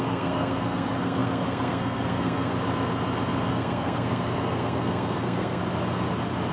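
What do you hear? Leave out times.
Steady drone of a ship's engine-room machinery running during ballast-tank stripping, with a low hum under an even noise.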